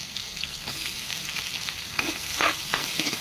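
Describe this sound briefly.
Diced onion and garlic sizzling in hot oil in a wok, a steady frying hiss.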